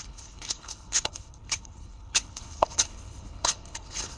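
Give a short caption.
Footsteps scuffing on a gritty concrete path.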